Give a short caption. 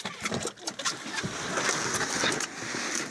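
Handling noise on a fibreglass boat: irregular knocks, bumps and rustling.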